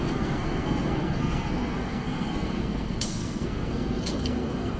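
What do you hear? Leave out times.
A tram running along its rails, heard from inside the car: a steady rumble of wheels and running gear, with a few short sharp clicks now and then.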